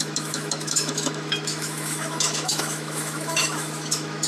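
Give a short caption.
Metal clinking and scraping as the steel front plate is worked loose and lifted off a Kubota M9000 tractor engine block by hand.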